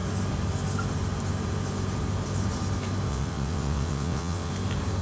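Steady low hum of room background noise, made of a few evenly spaced low tones under a faint hiss, unchanging throughout.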